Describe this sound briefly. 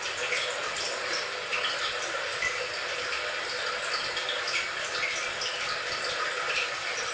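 Steady noise of running, splashing water with many small drip-like ticks throughout.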